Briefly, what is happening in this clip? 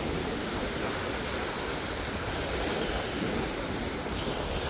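Small lake waves breaking steadily on a sandy shore, a constant rushing wash of surf.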